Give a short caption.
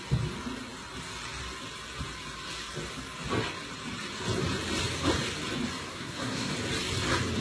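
A steady rush like water running from a kitchen tap, broken by scattered knocks and clatter as kitchen items and cabinet parts are handled.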